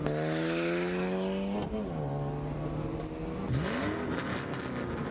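Car engine heard from inside the cabin, accelerating hard with its pitch climbing for about a second and a half, then dropping sharply at a gear change and settling to a steady cruise. Past the middle it gives one quick rev that rises and falls.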